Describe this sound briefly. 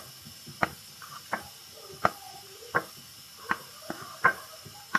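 Plastic spreader clicking and scraping on a mixing board and car panel while working body filler.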